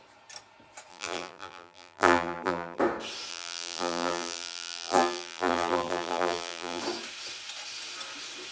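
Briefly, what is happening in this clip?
Bent sheet-steel panels clattering and scraping as they are laid one after another into a welded steel gate frame, with many sharp, irregular knocks.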